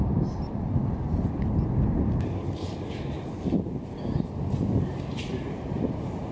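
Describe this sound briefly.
Wind buffeting the microphone outdoors.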